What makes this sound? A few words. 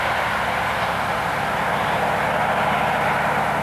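truck engine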